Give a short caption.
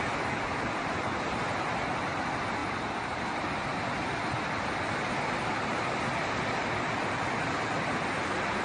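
Steady, loud rush of a muddy flash-flood torrent.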